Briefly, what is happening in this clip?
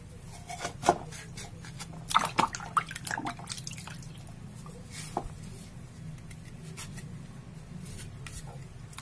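Water dripping and splashing, with irregular small clicks and taps, as the parts of a plastic faucet are cleaned of mineral grit.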